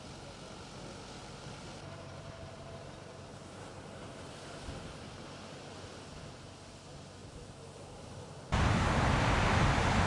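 A tractor's engine running steadily, heard as a low hum under a faint background hiss. About eight and a half seconds in, the sound cuts abruptly to loud wind and surf noise.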